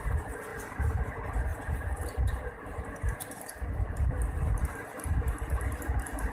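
A metal utensil scraping gel out of a cut aloe vera leaf into a bowl: faint scratches and small clicks, over irregular low rumbles of handling.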